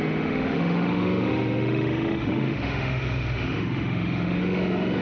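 Monster truck engine running on the move, heard from inside the open cab. Its pitch dips briefly about halfway through, then holds steady again.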